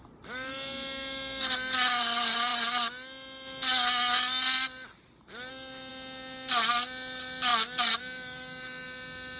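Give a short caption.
Dremel tool with a diamond point engraving sterling silver: its small motor whines steadily in about five separate runs, starting and stopping between them. It grows louder and harsher in stretches as the point cuts into the metal.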